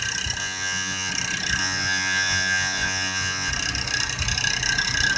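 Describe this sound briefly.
Steady mechanical whirring with a whine of several high, unchanging tones, like a small motor or fan running.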